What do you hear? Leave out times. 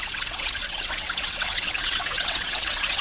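Shiraito Falls, a wide curtain of many thin streams falling into a pool, making a steady rushing and splashing of water.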